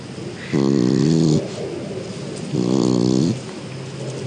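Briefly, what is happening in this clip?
Beagle snoring in her sleep.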